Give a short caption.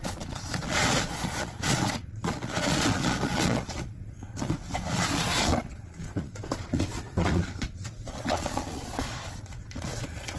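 Clear plastic packaging bags crinkling and cardboard boxes rustling as hands handle them, in irregular bursts with short pauses and a few sharp knocks.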